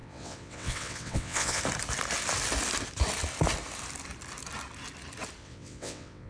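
Thin plastic bag crinkling and a paperboard takeout box being handled and opened by hand, with one sharp snap about three and a half seconds in as the lid comes open, then lighter rustling.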